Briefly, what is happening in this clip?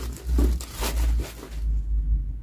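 Clear plastic wrap around a pack of kraft scrapbook paper crinkling as it is handled and pulled.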